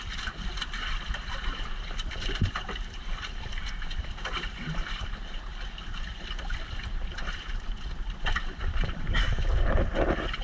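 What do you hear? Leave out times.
Wind and water noise on a small outrigger boat at sea, wind rumbling on the microphone, with scattered light clicks throughout.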